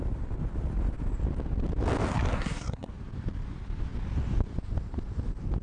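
Wind buffeting the microphone over the steady low rumble of traffic on a highway, with a brief louder rush of hiss about two seconds in.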